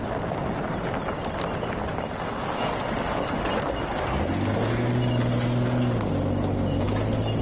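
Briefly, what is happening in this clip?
Police four-wheel drive driving along a dirt and gravel track, with tyre noise and small stones clicking throughout.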